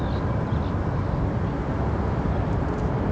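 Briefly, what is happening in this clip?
Steady low rumble of distant city traffic.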